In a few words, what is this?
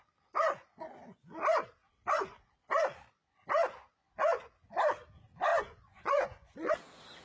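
dog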